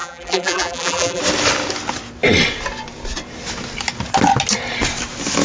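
Two small portable space heaters being picked up and turned around on a rug: a series of clunks and knocks from their housings, the loudest about two and a half seconds in and several more near the end.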